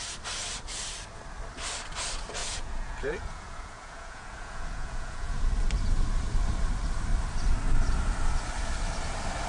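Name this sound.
squeegee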